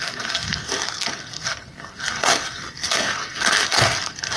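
Plastic bubble wrap crinkling quietly as hands unwrap it, with about four sharper crackles in the second half.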